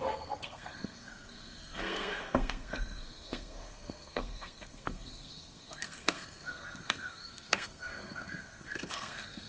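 A metal spoon stirring beans in a stainless steel pan on a grill, with about four sharp clinks against the pan in the second half, over a faint steady high-pitched drone.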